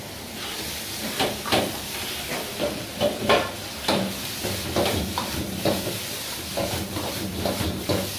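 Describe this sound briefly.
Metal ladle scraping and knocking against a wok in quick, irregular strokes while chicken and vegetables sizzle in hot oil as they are stir-fried.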